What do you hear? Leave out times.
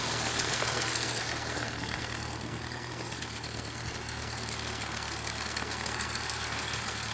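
Ford 2N tractor's four-cylinder flathead engine running steadily at low speed as the tractor drives and steers on snow.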